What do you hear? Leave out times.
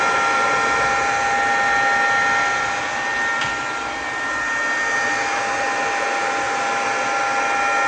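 INVT Goodrive100-PV solar pump inverter running.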